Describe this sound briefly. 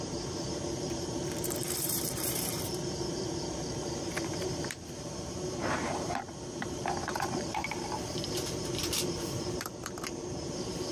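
Crickets chirping steadily.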